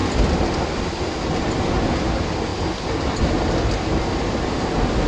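Steady heavy rumble and rattle inside the cockpit of a Be-200 amphibious jet as its hull skims the water after touchdown, over the noise of its twin turbofans.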